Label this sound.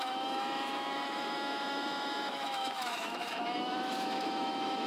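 vacuum cleaner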